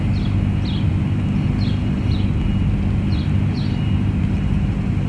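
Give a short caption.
Outdoor ambience: a steady low mechanical hum.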